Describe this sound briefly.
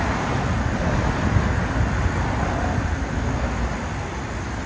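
Steady low outdoor rumble that wavers in strength, with no single clear source standing out.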